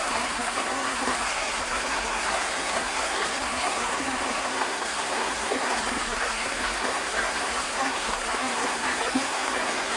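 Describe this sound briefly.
Shallow stream flowing and trickling over rocks, a steady even rush of water.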